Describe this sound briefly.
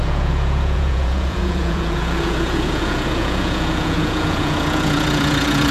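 Nissan NP300 Navara's turbo-diesel engine started with the key.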